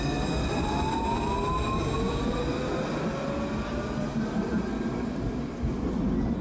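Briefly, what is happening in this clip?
Alstom Citadis 402 tram pulling away from a stop: its electric traction drive whines, rising in pitch as it accelerates, over high steady tones, and the sound eases off as the tram moves away.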